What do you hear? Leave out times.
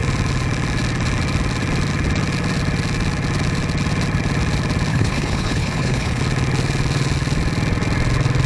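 Motorcycle engine running steadily at cruising speed while riding, heard through heavy wind and road noise on a camera mounted down by the front wheel.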